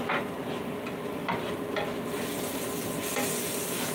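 Grilled cheese sandwiches frying in a buttered nonstick pan with a faint sizzle that brightens a little past two seconds in, and four light clicks of a knife and spatula against the plate and pan.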